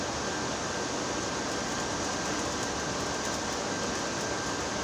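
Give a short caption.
Electric arc welding: a steady hiss as weld is built up on the worn shaft of a vibrating screen.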